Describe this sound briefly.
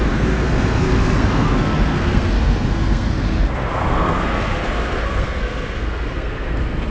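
Road traffic passing close by: a steady rush of motor vehicles.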